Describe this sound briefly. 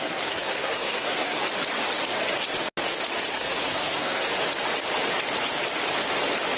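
Rushing water of a rocky mountain stream and waterfall.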